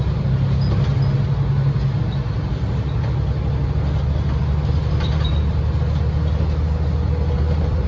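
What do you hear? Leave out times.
Renault PR100.3 city bus under way, heard from inside: its 9.8-litre six-cylinder turbodiesel and ZF five-speed automatic running, with faint rising whines as it pulls.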